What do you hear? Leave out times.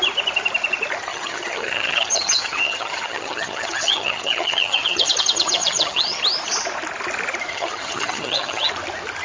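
Domestic canary singing, phrase after phrase of fast trilled and chirping notes, over a steady trickle of running water.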